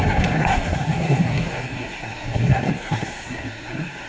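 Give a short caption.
Scuba diver's breathing heard underwater.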